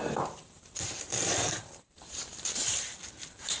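Gloved hands picking up and handling a jar of chicken bouillon: rustling, with a few light knocks and clicks.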